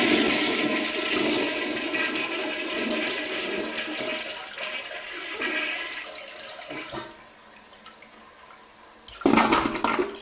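A sudden rush of water that starts at once and fades away over about seven seconds, followed by a second short, louder rush near the end.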